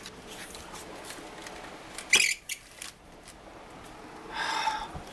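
Steady noise of heavy wind-driven rain from a thunderstorm, with a sharp knock about two and a half seconds in and a short high-pitched sound about four and a half seconds in.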